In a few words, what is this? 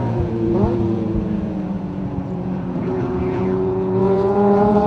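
car engine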